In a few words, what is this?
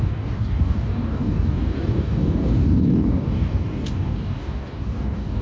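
city ambience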